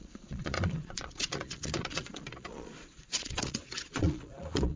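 Irregular knocks, taps and rustling of a just-landed smallmouth bass and fishing gear being handled on a boat's deck, with a few louder thumps near the end.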